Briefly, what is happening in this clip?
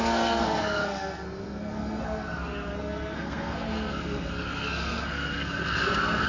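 A car spinning donuts.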